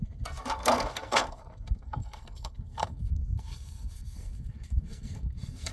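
Plates being washed by hand over a plastic tub: a loud scrubbing, rushing noise about half a second in and a few short clinks later, over a steady low rumble.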